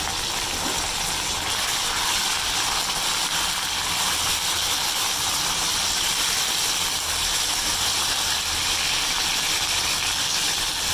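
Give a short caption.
Raw chicken pieces sizzling in hot ghee among browned onions in a frying pan as they are stirred.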